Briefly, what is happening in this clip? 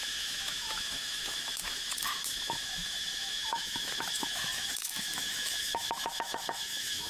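Steady chorus of forest insects buzzing in several high tones.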